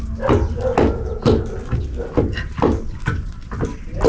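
Wooden pestle pounding in a tall wooden mortar: a steady run of dull knocks, about two a second.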